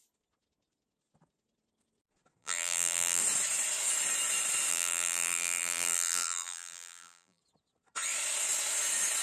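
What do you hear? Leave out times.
A handheld trimmer router spins down.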